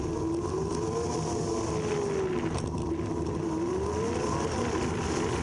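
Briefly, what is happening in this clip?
Car engine running as the car drives, its pitch rising and falling in slow swells as it speeds up and eases off.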